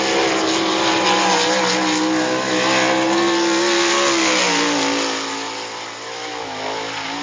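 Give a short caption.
Winged sprint car's Gaerte-built V8 running flat out on a time-trial lap.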